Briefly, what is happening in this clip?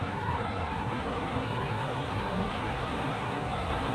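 Passenger train coach rolling, heard at its open door: a steady rumble of wheels on rails with rushing air.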